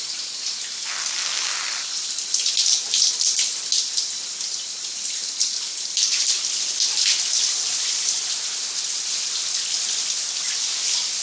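Shower running: a steady hiss of water spray, with irregular sharp spatters, most of them between about two and a half and seven and a half seconds in.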